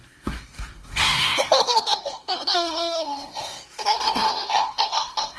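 Baby laughing in a run of short bursts of about a second each, with brief pauses between.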